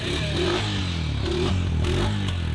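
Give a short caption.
Honda Rancher ATV's single-cylinder engine revving up and down after being swamped in a pond, still pushing water out of its exhaust.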